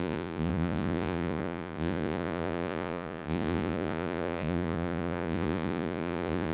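Firecrackers going off in the street, about seven sharp bangs roughly a second apart, each fading slowly.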